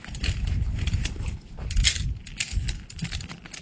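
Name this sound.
camp chair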